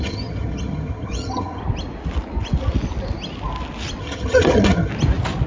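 Tennis racket striking the ball on a serve: one sharp hit a little past four and a half seconds in.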